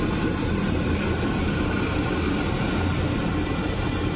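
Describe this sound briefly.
A large wok of rice-vermicelli-stuffed tofu deep-frying in bubbling oil, a steady sizzle over a constant low rumble.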